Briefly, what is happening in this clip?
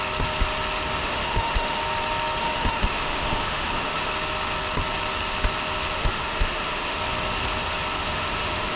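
Room tone through a webcam microphone.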